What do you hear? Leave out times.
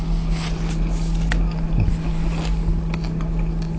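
A person chewing a mouthful of shawarma close to the microphone, with soft wet mouth clicks and smacks. A steady low hum runs underneath.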